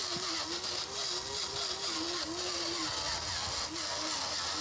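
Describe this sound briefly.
Electric drive motor and gearbox of a homemade RC dump truck, loaded with soil, whining as it drives over rough dirt. The pitch wavers up and down with the load, and scattered clicks and knocks come through.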